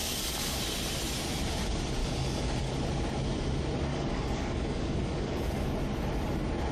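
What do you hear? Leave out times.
Steady road noise of a car driving on a city street, heard from inside the cabin: a low rumble of tyres and engine.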